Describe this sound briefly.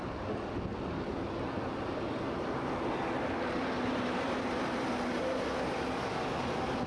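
Wind rushing over an action camera's microphone on a moving bicycle, mixed with road traffic from cars and trucks passing in the next lane.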